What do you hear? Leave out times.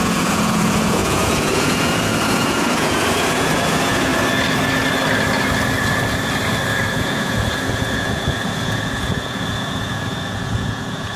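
John Deere tractor's diesel engine running under load as it pulls an AerWay aerator and rolling-basket harrow across pasture.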